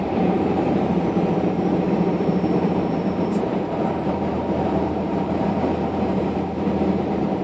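Engine and road noise inside a vehicle's cabin while driving at steady speed: a constant drone with a low hum.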